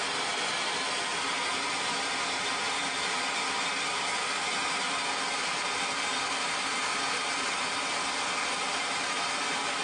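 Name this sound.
gas torch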